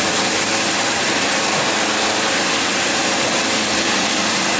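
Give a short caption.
Electric-motor CS300 concrete scarifier running steadily, its cutter drum chipping an old epoxy coating off a concrete floor: a loud, even hissing clatter over a steady motor hum.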